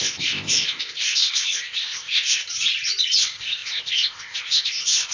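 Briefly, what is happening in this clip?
Many budgerigars chattering at once: a dense, unbroken mass of short high chirps.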